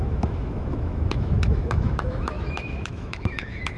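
Basketball dribbled on an outdoor court: a run of sharp, uneven bounces that come quicker in the second half.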